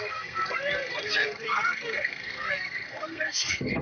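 People talking in the background over steady street-market noise, with a low thump near the end.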